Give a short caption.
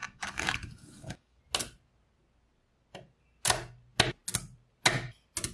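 Small neodymium magnetic balls snapping together.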